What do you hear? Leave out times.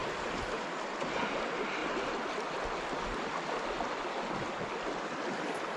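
Shallow river current rushing steadily over a stony bed.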